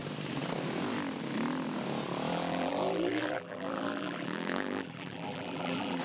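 Enduro dirt bike engines revving as several bikes ride the course. The pitch repeatedly climbs and drops with throttle and gear changes, and there is a sudden break in the sound about three and a half seconds in.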